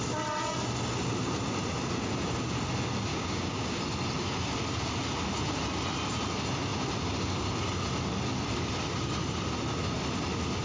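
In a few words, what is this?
freight train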